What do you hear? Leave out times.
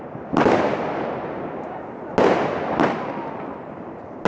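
Aerial fireworks going off.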